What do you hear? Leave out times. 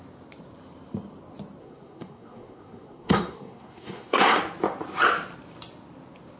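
Telescope mount parts being handled and fitted together: a few light clicks.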